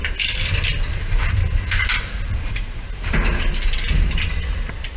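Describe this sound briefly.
Scattered metallic clicks and clinks of carabiners and a rope descender being handled on the rope, with handling rustle and a low rumble underneath.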